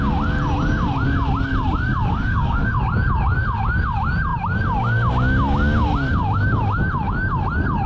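Police motorcycle siren in fast yelp mode: a rapid rising-and-falling wail, about four sweeps a second, over the wind and engine rumble of the moving motorcycle.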